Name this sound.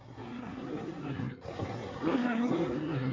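roar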